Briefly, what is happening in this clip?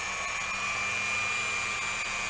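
Electric rotary polisher with a foam buffing pad running against a freshly wet-sanded, spray-painted car fender, buffing out the paint.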